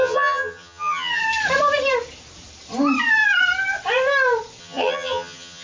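Domestic cat meowing repeatedly while being washed under a handheld shower, about five or six drawn-out meows with short pauses between them.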